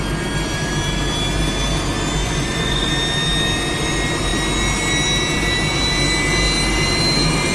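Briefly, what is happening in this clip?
Jet engine spooling up: a whine of several tones climbing slowly in pitch over a low rumble, growing louder.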